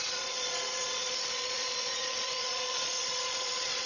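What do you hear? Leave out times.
Dekton handheld circular saw running and cutting through wooden boards: a steady motor whine with the hiss of the blade in the wood.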